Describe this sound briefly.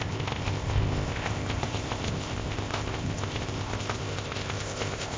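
Light rain falling on an umbrella overhead: many small, sharp drop ticks over a steady hiss, with a steady low rumble underneath.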